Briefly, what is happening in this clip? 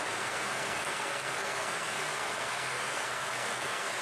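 Steady rushing hiss of blowing air, even in level throughout, with a few faint light clicks of small tools handled on the bench.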